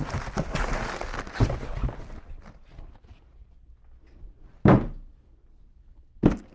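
Paper packing material rustling and crinkling as it is stuffed into a cardboard box, followed by two sharp thuds about a second and a half apart as cardboard boxes are set down on the bench.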